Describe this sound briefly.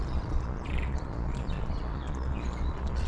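Outdoor ambience: scattered short bird chirps and calls over a steady low rumble.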